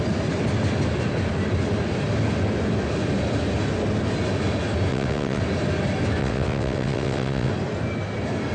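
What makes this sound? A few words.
freight train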